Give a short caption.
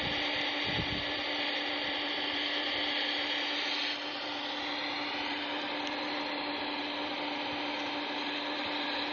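Electric motor and hydraulic pump of a radio-controlled Volvo EC480DL model excavator, whining steadily while it digs and loads.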